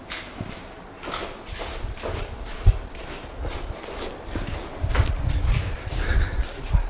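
Flip-flop footsteps going down hard stair treads, slow steady slapping steps about one a second.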